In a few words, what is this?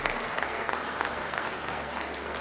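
applause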